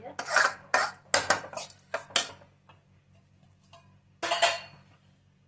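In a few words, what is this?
spoon and pan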